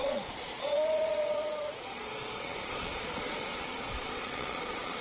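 Hand-held hair dryer blowing steadily. A short high held tone sounds over it about a second in.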